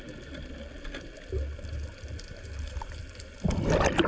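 Underwater sound while scuba diving: a steady low rumble, then a loud burst of exhaled bubbles from a diver's regulator starting about three and a half seconds in.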